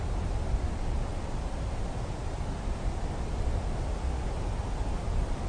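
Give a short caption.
Steady loud rushing noise on an outdoor nest camera's microphone, heaviest in a low rumble with hiss above.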